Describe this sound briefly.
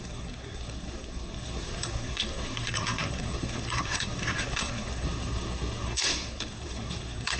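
A car engine running at low speed as the tyres roll over objects and crush them, with clusters of crackling and crunching snaps several times.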